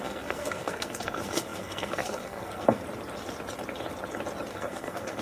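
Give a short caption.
Fish simmering in butter and its juices in a pot: a faint, steady bubbling crackle. A light knock.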